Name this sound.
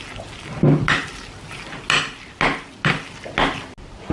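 spoon and bowl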